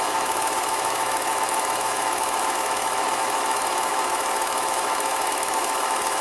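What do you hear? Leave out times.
Film projector running: a steady mechanical whir and clatter with a constant hum, unchanged throughout.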